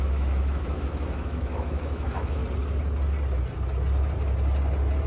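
Farm tractor's diesel engine running steadily, heard from on the tractor: a loud, deep, even drone.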